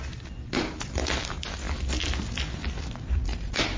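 Blocks of gym chalk being crushed and broken apart by hand: dry, crumbly crunching and crackling, with two sharp snaps, one just under a second in and one near the end.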